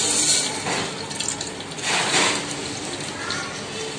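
Cooking oil poured in a thin stream into an empty metal pressure cooker, giving a splashing hiss at the start and again about two seconds in.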